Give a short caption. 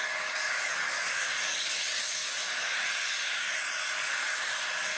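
Turbine engine of a giant radio-controlled Bell 412 scale model helicopter running in flight: a loud, steady high whine with several pitches that glide up and down as the helicopter moves around.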